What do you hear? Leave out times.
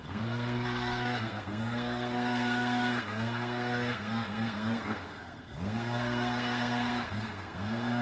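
A backpack leaf blower's engine running at high throttle.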